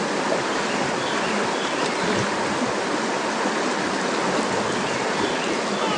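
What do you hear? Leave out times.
Small mountain trout creek flowing, a steady rush of water.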